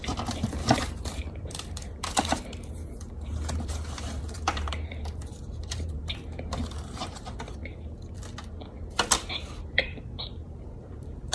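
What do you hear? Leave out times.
Chunks of pressed cornstarch brick being bitten and chewed.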